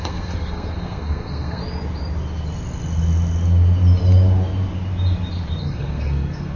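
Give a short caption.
Room ambience with a low steady hum and small birds chirping now and then. Two sharp clicks sound.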